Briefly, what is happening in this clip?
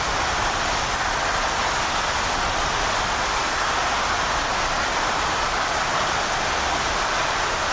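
Steady, even rush of heavy hurricane rain and wind, with no breaks or separate knocks.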